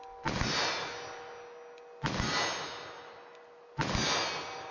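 Three shots from a .357 Magnum revolver, about two seconds apart. Each is followed a split second later by the clang of the bullet striking a steel silhouette target, and the steel rings on between shots.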